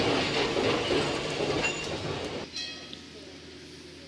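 Historic wooden-bodied Amsterdam tramcar rolling past close by, its wheels running on the rails with a few clicks, the sound fading as it moves away. About two and a half seconds in it cuts off abruptly to a quieter background.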